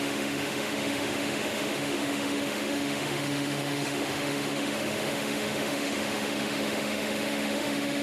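Steady machine hum: a constant low drone over an even hiss.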